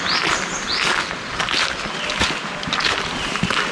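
Footsteps walking at a steady pace on a dirt path scattered with dry leaves, each step a short crunch, roughly two a second.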